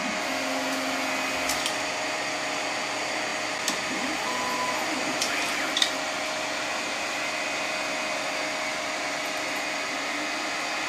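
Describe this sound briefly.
A 3D printer running a print: a steady whir of its cooling fans.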